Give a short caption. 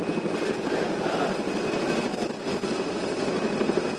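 Helicopter flying low overhead, its rotor and engine noise running steadily throughout.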